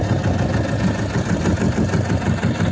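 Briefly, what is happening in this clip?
Fishing boat's engine running steadily, a low, evenly pulsing rumble.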